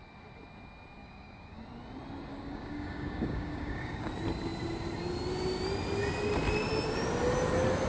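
Electric ducted fans of a Freewing AL37 RC jetliner spooling up for takeoff: a whine that climbs steadily in pitch and grows louder as the jet accelerates down the runway.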